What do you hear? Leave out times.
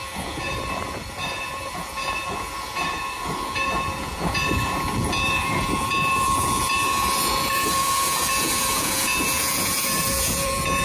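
A Norfolk & Western steam train going by.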